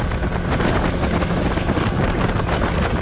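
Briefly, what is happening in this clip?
Small boat under way: an outboard motor runs at a steady pitch under heavy wind buffeting the microphone.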